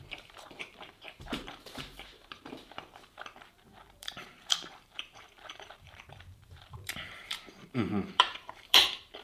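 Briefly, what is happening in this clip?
Close-up chewing and crunching of a toasted sujuk and cheese sandwich.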